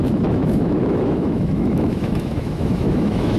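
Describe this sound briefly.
Strong wind buffeting the microphone on an open chairlift, a steady low rush of noise.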